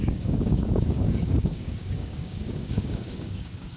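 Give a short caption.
Wind buffeting the microphone.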